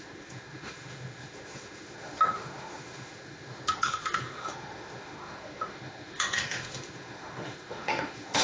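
Metal spoon and spatula clinking and scraping against a tawa griddle while a paratha is pressed and turned in ghee: sharp ringing clinks every second or two, the loudest near the end.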